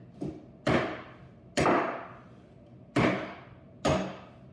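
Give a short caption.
Hammer striking the wooden slats of a shipping crate: about ten irregular blows, each a sharp knock with a short ring.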